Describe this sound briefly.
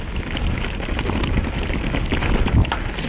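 Specialized Turbo Levo electric mountain bike ridden with its motor off along a dry dirt trail covered in leaves.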